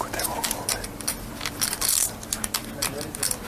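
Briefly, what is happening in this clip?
Poker chips clicking as a player handles them at the table, in scattered short clicks over a faint steady hum.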